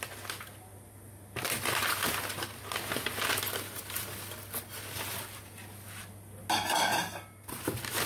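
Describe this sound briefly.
Packing sheets rustling and crinkling as ceramic bowls are unwrapped by hand.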